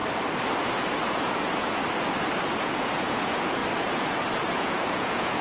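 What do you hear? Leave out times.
Loud, steady rush of whitewater rapids: river water pouring over and around boulders in heavy white water.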